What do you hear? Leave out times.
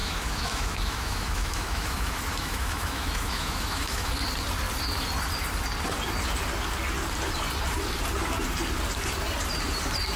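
Steady trickle and splash of a thin stream of water falling from a pipe into a pond.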